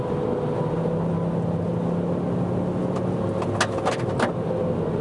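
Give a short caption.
Mk2 Ford Focus ST's turbocharged five-cylinder engine heard from inside the cabin while driven hard on a circuit, its pitch climbing, stepping and falling over and over with throttle and gear changes. A few sharp knocks sound over it.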